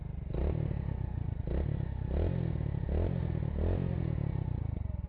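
Hero Honda Splendor's single-cylinder four-stroke engine revved in a series of short throttle blips, rising and falling about five times. There is no clutch-housing knock (khat-khat) under throttle, since the worn clutch housing has been replaced.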